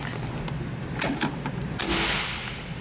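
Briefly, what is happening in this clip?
Steady low hum with a handful of sharp knocks.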